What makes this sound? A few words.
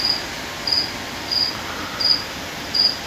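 cricket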